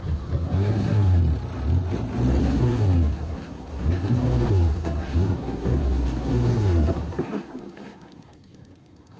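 Old Toyota Dyna dump truck's engine revved up and down about six times in quick succession while the fully loaded truck unloads its fill dirt, then dropping back to a quiet idle about seven and a half seconds in.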